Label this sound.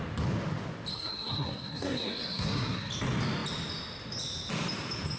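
basketball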